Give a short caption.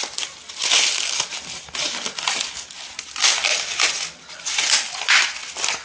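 Plastic film on a mushroom punnet crinkling and tearing as it is slit with a knife and pulled off. It comes in about four bursts of rustling, with a few sharp clicks of the plastic trays being handled in between.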